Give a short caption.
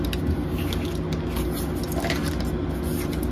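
Tarot cards being handled.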